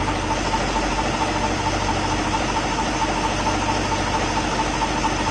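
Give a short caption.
Vacuum tanker truck running steadily while it sucks sewage out of a septic tank through its hose: an even engine-and-pump drone with a constant hum.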